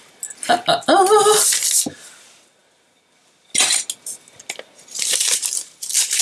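Paper wrapping rustling, crinkling and tearing in short bursts as a small wrapped box is unwrapped by hand. A brief wavering hum of the voice comes about a second in.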